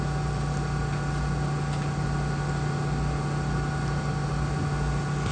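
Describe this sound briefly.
Steady low hum with a hiss and a few faint, steady higher tones.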